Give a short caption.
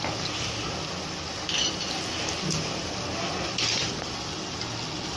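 Onion-tomato masala sizzling steadily in a stainless steel pot as yogurt-marinated chicken is spooned in, with a few sharp metal clinks and knocks of utensils against the pot.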